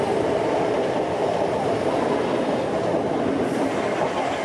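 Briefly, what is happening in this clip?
Electric multiple unit train pulling out and accelerating away.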